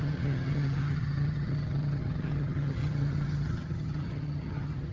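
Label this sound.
ATV engine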